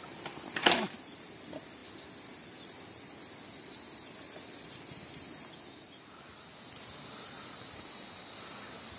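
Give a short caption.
Steady high-pitched chorus of insects chirring.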